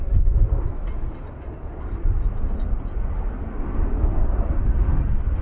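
Boeing 737 airliner's twin jet engines rumbling as it passes low overhead on approach. The rumble jumps up sharply right at the start and stays loud and uneven.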